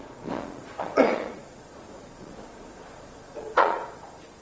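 A man coughing in short, harsh fits: a small cough about half a second in, a stronger one around a second, and a loud one near four seconds. They come just after a swallow of strong spirit.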